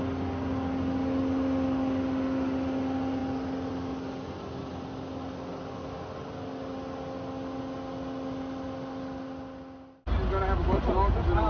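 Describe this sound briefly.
Boatyard travel lift running steadily while hauling out a sailboat: a constant engine-and-hydraulic hum that swells and eases slowly.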